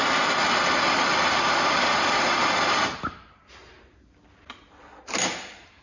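MAPP gas hand torch lit with a click and burning with a steady hiss for about three and a half seconds, then shut off, as its flame melts the freshly cut end of a lawnmower's starter cord. A few faint knocks follow.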